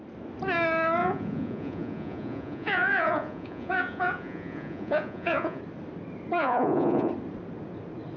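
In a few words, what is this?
cat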